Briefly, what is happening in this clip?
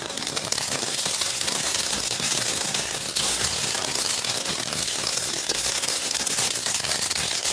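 Jumbo Fireworks Colour World Fountain, a ground fountain firework, burning.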